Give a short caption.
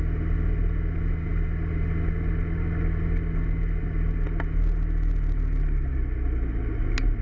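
Honda PCX 125 scooter's single-cylinder four-stroke engine running under way.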